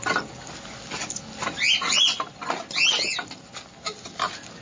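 Light clicks and knocks from handling and seating a plastic tail-light housing in a metal vehicle body, with two short bursts of high squeaking about a second apart near the middle.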